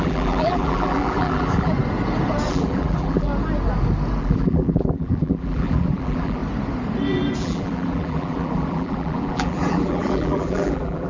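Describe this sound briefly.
City street ambience: road traffic and people's voices in the background.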